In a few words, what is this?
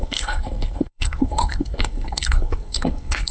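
chewing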